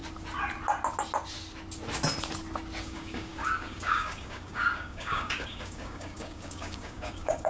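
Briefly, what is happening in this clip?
Seven-week-old puppy making short high squeaks and whimpers.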